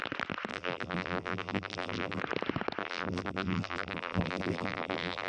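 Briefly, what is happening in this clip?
Heavy rain pouring down, with drops striking close by as a dense crackle.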